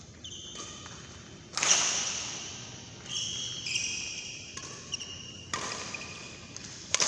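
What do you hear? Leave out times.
Badminton rally: rackets hitting the shuttlecock with sharp cracks that ring in a large hall.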